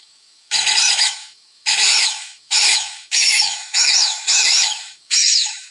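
Drill press bit cutting into a spalted maple slab, making a series of short plunges. Each plunge is a brief burst of high cutting noise, about eight in all, with quiet between them; the sound is high-pitched and chirpy, as in sped-up footage.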